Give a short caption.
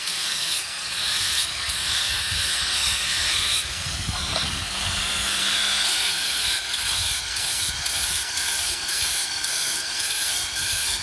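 Electric angle grinder's abrasive disc grinding the edges of steel cleaver blades to sharpen them.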